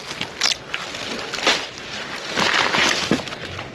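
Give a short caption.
Small hand saw cutting through a wooden branch with quick, even back-and-forth strokes, in two long runs with a pause in between.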